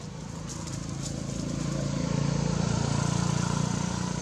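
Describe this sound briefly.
A motor vehicle passing.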